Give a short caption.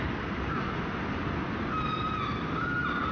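Class 171 diesel multiple unit approaching from a distance, a steady low rumble of engine and rail noise.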